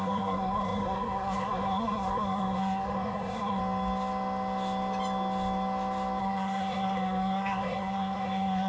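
A steady background hum made of several held tones that do not change, with a few faint light ticks near the middle and end.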